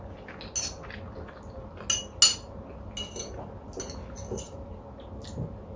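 Metal fork clinking and scraping against a plate while cutting a piece of boiled pasta, a string of short sharp clicks with the loudest pair about two seconds in.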